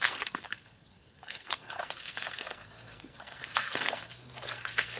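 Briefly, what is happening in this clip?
Footsteps wading through shallow floodwater and mud in boots: irregular splashing and sloshing.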